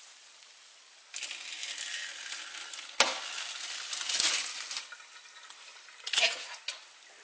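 Mushrooms and the water they released in cooking poured from a stainless steel saucepan into a plastic colander in a steel sink: liquid splashing starts about a second in, with a few sharp knocks along the way. This is the draining of the mushrooms' own water after cooking them dry.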